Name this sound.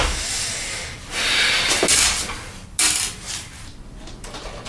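door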